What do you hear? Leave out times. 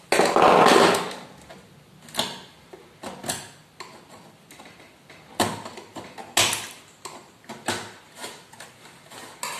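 Irregular clicks, taps and rustling of small parts and a small metal tool being handled against the plastic case of a cassette player.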